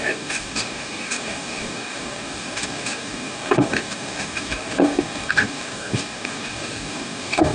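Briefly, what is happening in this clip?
Spray paint cans being handled: scattered light ticks and four sharp knocks, like cans being picked up and set down, over a quiet background.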